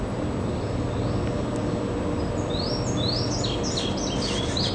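Indigo bunting singing: a quick run of high chirping notes at shifting pitches, starting about halfway through, over a steady low background rumble.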